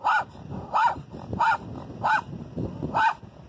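Small dog barking excitedly at a wild donkey: six sharp barks in a row, stopping just before the end.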